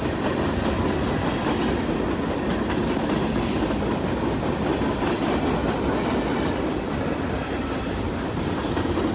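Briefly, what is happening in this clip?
Freight train cars rolling past close by: a steady rumble of steel wheels on rail with clickety-clack over the joints, and a few brief high squeals.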